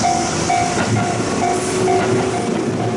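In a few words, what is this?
crossing bell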